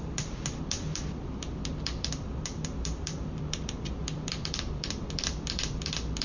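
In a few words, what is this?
fingernail tapping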